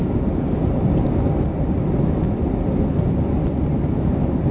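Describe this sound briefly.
Airbus A320 jet engines at takeoff thrust heard from inside the cabin: a steady rumble and rush through the takeoff run and climb-out.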